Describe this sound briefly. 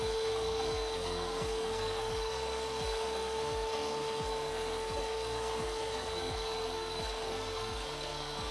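Canister vacuum cleaner starting up.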